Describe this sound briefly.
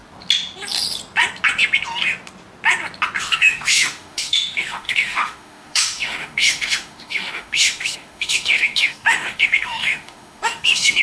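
Talking budgerigar chattering and warbling in repeated high-pitched bursts with short pauses between them, its warble mixed with mimicked speech.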